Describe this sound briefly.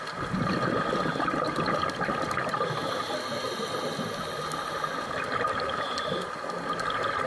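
Scuba diver breathing through a regulator underwater: bubbles rush out on each exhalation.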